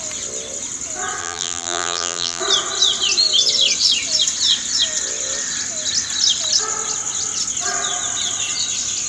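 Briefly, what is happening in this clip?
Birds calling over a steady high-pitched insect drone: many quick, high, falling chirps, and three bouts of lower, repeated notes.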